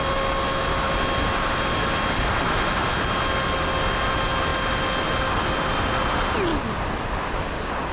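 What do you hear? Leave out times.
RC airplane's motor and propeller whining, heard from the nose of the plane.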